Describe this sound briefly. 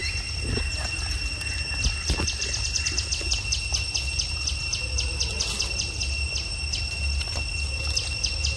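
Evening insect chorus: steady high-pitched drones with recurring bursts of rapid pulsing trills, over a constant low rumble.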